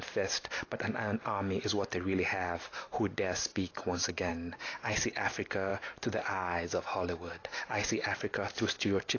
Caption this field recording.
We made these recordings standing outside the dorm of my backpackers lodge, only a day before my departure from Lusaka back to London. We had recorded some poems with Peter earlier at Mulungushi and I had asked him to also record this poem, the first one I heard him recite at one of Bittersweet Poetry’s Open Mic sessions: “I see Africa through Hollywood’s eyes”…